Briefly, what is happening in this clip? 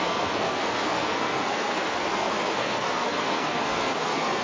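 The Dudh Koshi (Milk River), a fast glacial river, rushing over rocks: a loud, steady white-water noise.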